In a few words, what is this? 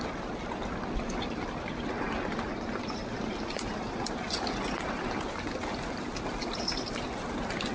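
twigs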